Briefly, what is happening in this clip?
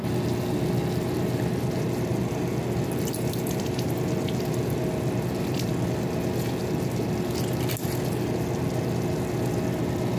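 Vegetables frying in a pan with a steady sizzle, and now and then a utensil clicking against the pan as they are stirred.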